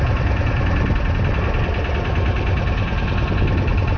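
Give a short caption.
Small fishing boat's engine running steadily with a knocking beat.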